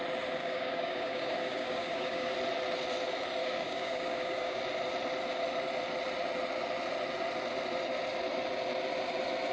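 Oxygen-fuel torch flame running steadily against a ceramic melting dish, heating a sprinkled borax coating to glaze the dish. The sound is an even rush with a faint hum in it, and it breaks off for a moment near the end.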